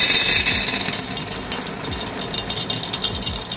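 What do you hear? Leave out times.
Small white gravel poured from a plastic bag into a glass lantern: a dense rattle of many small stones hitting the glass bottom.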